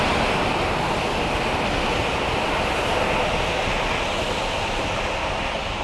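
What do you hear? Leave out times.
Water gushing from a dam's outlet pipe into the river below.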